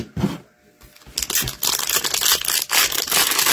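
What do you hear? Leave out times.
Foil wrapper of a hockey card pack being torn open and crinkled by hand: a few short crackles.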